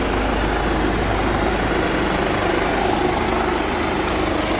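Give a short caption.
Westpac Rescue helicopter, an AgustaWestland AW139, flying low and coming in to land: a loud, steady rotor and turbine drone with deep rotor beating underneath.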